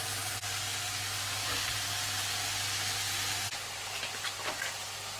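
Raw beef steaks sizzling steadily as they sear in a hot, dry non-stick frying pan with no oil or butter in it yet. The sizzle drops a little in level about three and a half seconds in, with a few faint pops after that.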